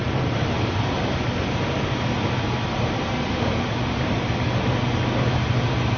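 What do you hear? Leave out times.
Steady rumble of an underground MRT station platform, an even rushing noise with a low hum underneath and no single event standing out.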